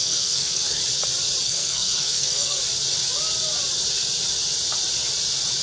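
Dense, steady high-pitched chorus of summer insects shrilling without a break. Faint short rising-and-falling calls or distant voices sound underneath it a second or so in.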